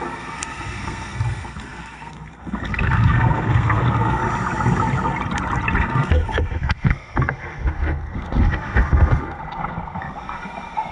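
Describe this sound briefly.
Underwater sound of a scuba diver's regulator breathing.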